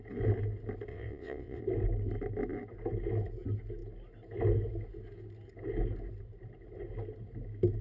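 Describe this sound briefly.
Small boat under way on choppy water: water slapping and rushing against the hull, rising and falling irregularly, over a low steady hum.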